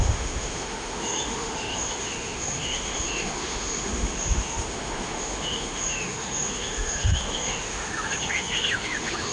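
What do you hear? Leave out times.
Outdoor background of insects buzzing in a steady high-pitched drone, with small birds chirping again and again.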